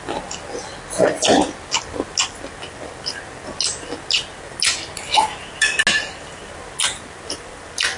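Close-up chewing of a mouthful of crisp Chinese kale (gai lan) and beef: irregular crunches and wet mouth clicks, with the loudest crunch about one and a half seconds in.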